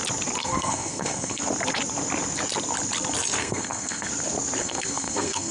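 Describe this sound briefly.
People eating with their hands from a banana-leaf spread: close chewing, smacking and small crunching clicks at an irregular pace, over a steady high-pitched hum.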